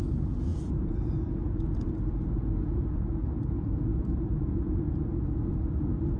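Steady low rumble of a car driving at highway speed, heard from inside the cabin: engine and tyre-on-road noise.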